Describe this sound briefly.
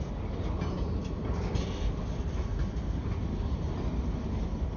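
Freight cars rolling slowly along the track during yard switching.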